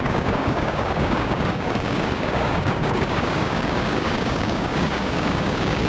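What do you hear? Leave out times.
Steady, loud wind noise buffeting the bare microphone of a camera on a motorcycle riding at road speed, with no clear engine tone standing out.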